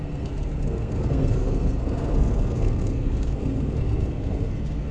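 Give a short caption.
Car driving on a snow-covered road, heard inside the cabin.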